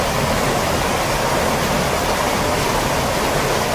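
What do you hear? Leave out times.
Cave stream running high after heavy rainfall, its white water rushing steadily through a narrow rock passage.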